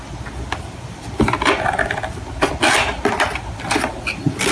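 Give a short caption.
Cardboard box scraping and rustling in irregular bursts as a Siamese cat moves about inside it and pushes against the flaps.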